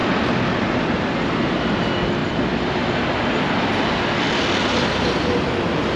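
City street traffic: a steady hum of cars passing through a wide intersection, with one car going by a little louder about four and a half seconds in.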